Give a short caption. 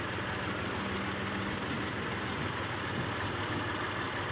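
Tractor engine running steadily.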